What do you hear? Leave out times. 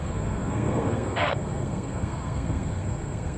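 Steady low rumble of distant jet airliner engines.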